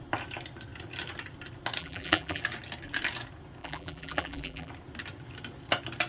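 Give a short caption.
Coconut milk poured over ice in a ceramic mug.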